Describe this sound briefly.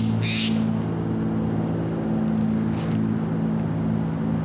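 A faint, steady low hum made of several held tones, unchanging throughout.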